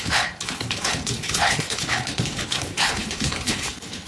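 Small Yorkshire terriers scrambling about on a laminate floor, their claws ticking in quick irregular clicks, with a few short dog noises among them.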